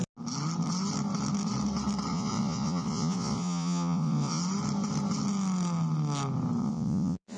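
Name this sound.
car engine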